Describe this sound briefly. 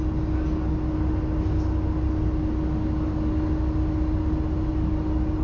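KiHa 11 diesel railcar running along the line, heard from inside the car: a steady engine drone with a constant hum over the rumble of the wheels on the rails.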